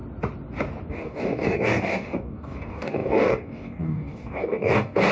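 Cardboard pizza-box drawers sliding and scraping against each other as they are pulled out of a tiered box: several short scrapes with a few light clicks.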